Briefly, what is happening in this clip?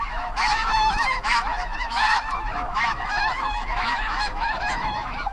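A large flock of snow geese calling overhead: a dense, continuous chorus of overlapping honks.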